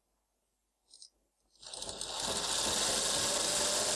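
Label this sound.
sewing machine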